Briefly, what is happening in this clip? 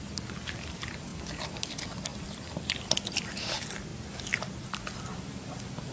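Toy poodle chewing dog food, with many quick, irregular crunches and clicks of her teeth on the food.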